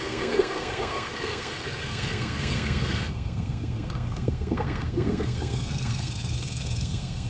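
Garden hose spray nozzle hissing as it sprays water into a plastic wading pool, cutting off abruptly about three seconds in. A fainter hiss and a few light clicks follow.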